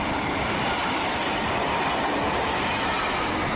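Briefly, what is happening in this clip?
Container freight train wagons rolling past close by: a loud, steady rumble and clatter of steel wheels on the rails, with thin squealing tones from the wheels at times.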